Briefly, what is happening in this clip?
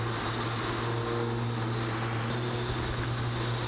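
Car engine and exhaust heard from inside the cabin, cruising at fairly steady revs through a road tunnel, the pitch rising and falling only slightly.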